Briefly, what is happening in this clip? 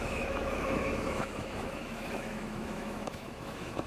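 A taxi's car engine running close by, steady, with scattered small clicks and rustles from the handheld phone.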